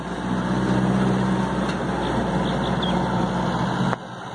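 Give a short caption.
Mahindra Arjun 555 tractor's diesel engine running.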